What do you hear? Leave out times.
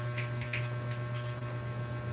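A steady low electrical hum, with a few faint clicks and taps as a ring light is fitted and adjusted on its tripod stand.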